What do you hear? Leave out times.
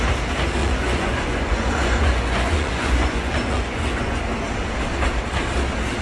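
Hankyu 1000 series electric train running on a nearby track.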